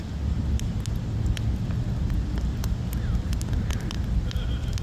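Fire in a fire pit crackling: sharp, irregular pops over a steady low rumble.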